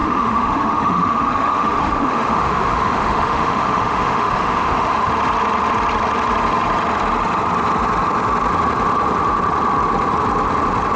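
Italika WS-150 scooter engine running steadily at idle, with its magneto flywheel spinning crooked. The mechanic blames the engine's bad noise on a badly worn, crooked crankshaft.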